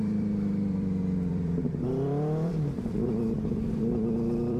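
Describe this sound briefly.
Superbike engine heard from the rider's seat while under way, its note rising and falling again and again as the throttle is opened and closed.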